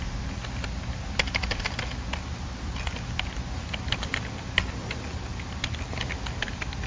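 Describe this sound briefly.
Keys being typed on a computer keyboard as a network password is entered.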